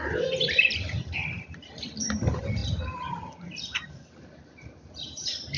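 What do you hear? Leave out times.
Small birds chirping and calling, a run of short chirps and rising and falling whistled notes, with a few low thuds.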